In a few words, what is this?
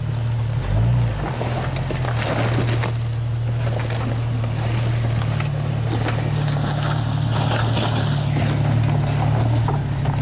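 car engine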